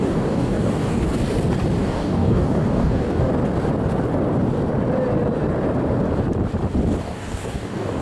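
Wind buffeting the microphone over the sea, with waves washing and breaking against the rocks.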